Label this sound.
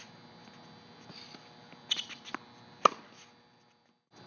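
tennis racket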